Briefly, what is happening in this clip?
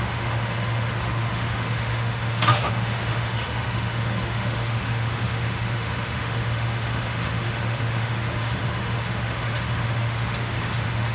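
Steady low machine hum, with a few light clicks and taps of a wire whisk against a ceramic bowl as a flour, chilli powder and water batter is whisked.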